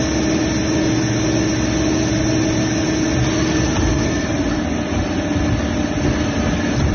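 CNC lathe running with a steady machine hum that carries several held tones. A few short knocks come about halfway through, and a louder one near the end.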